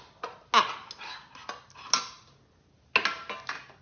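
Sharp clicks and clatter from handling a Pokémon pencil case, with a quick run of clicks about three seconds in.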